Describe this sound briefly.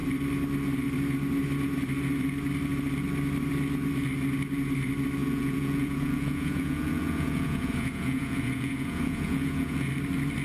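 Chinook Plus 2 ultralight's engine and propeller running in flight, a loud steady drone.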